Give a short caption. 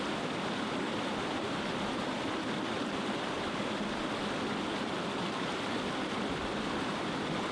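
Shallow stream babbling over stones in a small cascade: a steady, unbroken rush of water.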